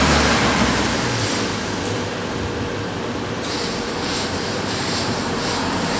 Porto, Rua de Miguel Bombarda - lavandaria olimpica
at the door of a laundry business. small room, a table for taking orders, one old, run-down, commercial washing machine doing it's cycle, puffing and steaming.